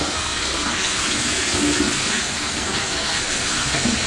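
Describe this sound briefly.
Bathroom sink tap running steadily into the basin.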